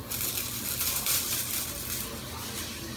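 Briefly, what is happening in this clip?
Clear plastic cling wrap crinkling and rustling in short bursts as it is pulled and stretched across a door frame, over a steady low hum.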